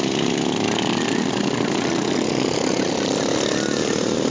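Racing ride-on lawn mowers' small petrol engines running steadily as the mowers circuit a grass track.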